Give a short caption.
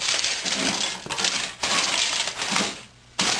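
Plastic casing and metal parts of an old 1980s word processor crunching, cracking and rattling as they are crushed and ground under a boot, in long stretches of continuous crunching broken by short pauses.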